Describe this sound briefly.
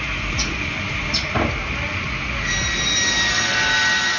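SEMAC SM-24 crosscut saw's blade running with a steady high whine.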